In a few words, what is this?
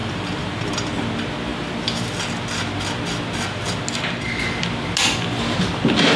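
ratchet wrench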